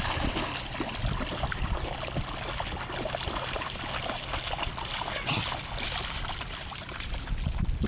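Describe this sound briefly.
Dogs wading through shallow pond water, splashing and sloshing in short irregular bursts over a low rumble.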